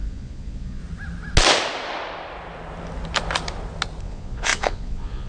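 A single .17 HMR rifle shot: one sharp crack about one and a half seconds in, with a long echo fading away. It is followed by a few quieter clicks and knocks.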